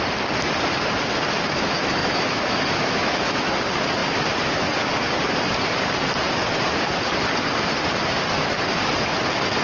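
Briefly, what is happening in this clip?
Heavy rain falling, a steady even hiss with a few sharp drop ticks, over the running water of a shallow creek.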